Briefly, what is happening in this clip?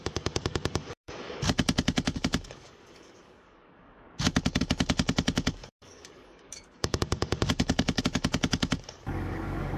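Bursts of belt-fed machine-gun fire from M249 and M240B machine guns mounted on Humvees, one burst after another with short gaps between.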